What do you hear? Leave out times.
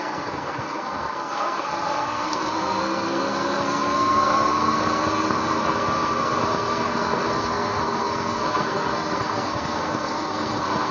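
Electric dirt bike's motor and drivetrain whining over wind and tyre noise.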